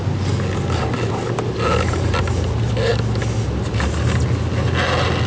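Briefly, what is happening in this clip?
Rubber CVT drive belt being worked off a Polaris ATV's secondary clutch by hand: the belt rubs and scrapes against the aluminium sheaves as the clutch is twisted open.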